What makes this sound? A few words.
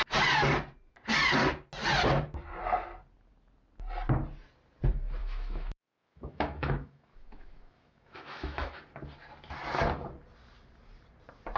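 workshop materials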